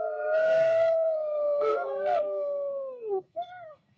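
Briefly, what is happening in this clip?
Wolf howling: long howls held at a steady pitch, gliding up and down at their ends.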